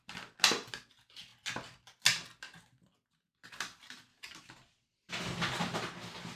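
Scattered taps and clicks of handling at a desk, then about a second and a half of continuous crinkling about five seconds in, as a trading-card box or pack wrapper is opened.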